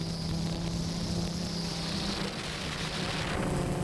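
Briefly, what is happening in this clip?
Phantom quadcopter's motors and propellers, heard from its onboard camera.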